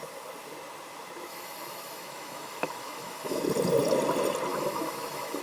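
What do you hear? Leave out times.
Scuba diver breathing through a regulator.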